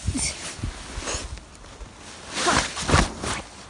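Footsteps, scuffs and knocks of boots on a wooden fence and snow while climbing over it, with jacket fabric rubbing close to the microphone; irregular, loudest about three seconds in.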